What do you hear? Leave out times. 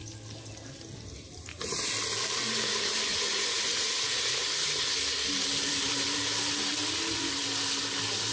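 Chicken pieces sizzling in a hot pot over a wood fire.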